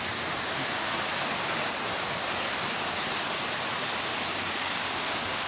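Steady rush of a waterfall pouring into a pool.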